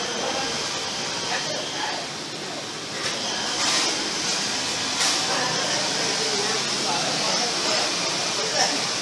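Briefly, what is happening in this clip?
Indistinct chatter of a crowd inside a temple hall over a steady high hiss.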